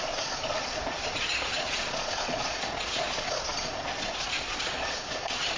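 Wire whisk stirring dry ingredients (flour, sweetener, baking powder and salt) in a stainless steel mixing bowl: a steady run of light ticks and scraping as the whisk strikes the metal.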